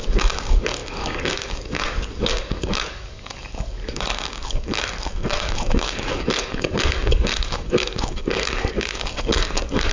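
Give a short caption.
Close-miked chewing of a mouthful of raw basmati rice: a dense run of hard, crackly crunches as the dry grains are ground between the teeth, broken by a few brief pauses.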